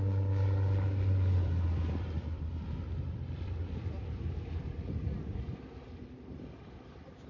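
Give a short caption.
Antonov An-2 biplane's nine-cylinder Shvetsov ASh-62IR radial engine and propeller at takeoff power, growing louder as the aircraft climbs out past.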